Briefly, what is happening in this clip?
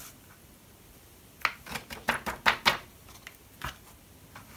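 Light taps and rustles of a vellum sheet and a small wooden spoon against a plastic tub as excess embossing powder is shaken off.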